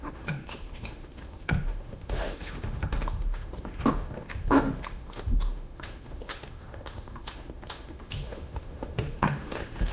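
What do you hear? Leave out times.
Masala Maggi noodles being eaten.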